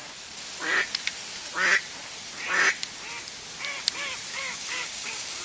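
A duck quacking: three loud, harsh quacks about a second apart, then a quicker run of about six softer quacks.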